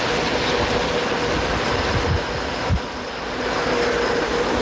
Sound effects > Vehicles
tram passing by medium speed
Tram passing by in a busy urban environment at a steady medium speed. Recorded from an elevated position near the tram tracks, using the default device microphone of a Samsung Galaxy S20+. TRAM: ForCity Smart Artic X34
tram, transport, urban